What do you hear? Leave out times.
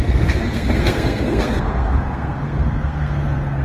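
Freight train cars rolling past, steel wheels on the rails.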